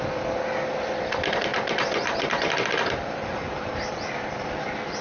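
A quick, even run of sharp mechanical clicks, about ten a second, lasting nearly two seconds and starting just over a second in, over a steady faint hum.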